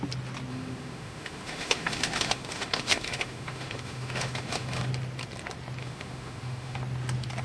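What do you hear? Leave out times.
Plastic food wrapping crinkling in two bouts of handling as a block of cheese is unwrapped and held, over a steady low hum.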